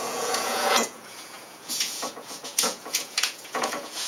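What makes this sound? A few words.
knife and paper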